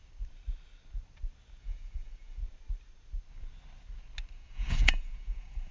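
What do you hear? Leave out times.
Low, irregular thumping on a body-worn camera's microphone as an angler works a baitcasting rod and reel.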